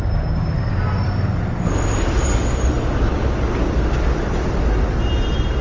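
TVS Apache RTR 160 single-cylinder motorcycle engine running, with road noise that gets louder about one and a half seconds in.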